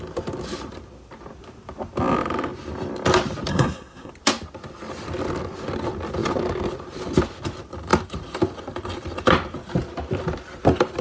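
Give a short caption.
Plastic shrink wrap crinkling and tearing as it is pulled off a cardboard box, with scattered clicks and knocks of the box being handled.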